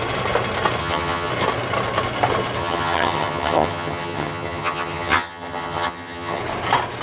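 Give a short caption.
A saucepan of soup bubbling under its glass lid on an electric coil stove: a steady hiss with a low hum and scattered light ticks, plus a few sharper clicks.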